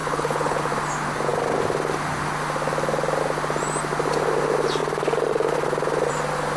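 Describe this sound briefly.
Frogs croaking, call after call in pulsing bursts with short breaks, over a low steady hum.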